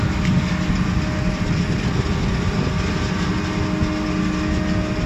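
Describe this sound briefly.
Grimme Varitron 220 self-propelled potato harvester running while it harvests.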